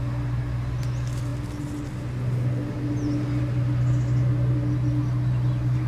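A steady low motor hum, with a few faint high chirps over it.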